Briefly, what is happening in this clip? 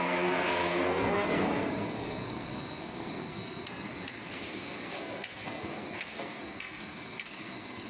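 Floor deck roll forming machine running.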